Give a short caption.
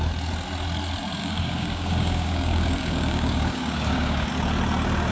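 John Deere 5045D tractor's three-cylinder diesel engine running steadily under load as it drives through wet mud and shallow water.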